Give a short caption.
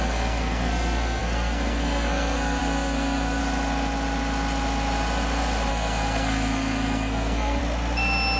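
1995 Gehl SL5625 skid steer's four-cylinder diesel engine running steadily as the machine drives about and raises its loader arm.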